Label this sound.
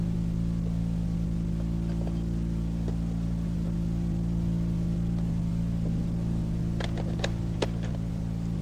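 rifle handling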